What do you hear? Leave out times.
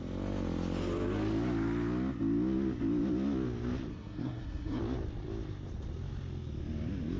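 Dirt bike engine heard from the bike itself, revving up and dropping back again and again as the rider works the throttle along a twisting dirt trail.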